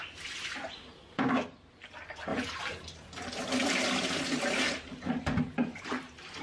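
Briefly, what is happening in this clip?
Water running from a tap in short spells.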